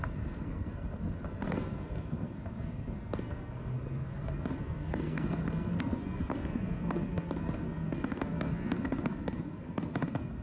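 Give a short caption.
Aerial fireworks display: shells bursting in a rapid, uneven run of sharp bangs and crackles that come in clusters, over a steady low rumble.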